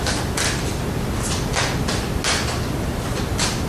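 Tarot cards being handled: about nine short, sharp clicks and snaps at irregular intervals.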